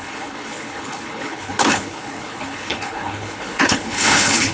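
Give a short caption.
Rapid, continuous clicking of the relays in a V-Guard voltage stabilizer.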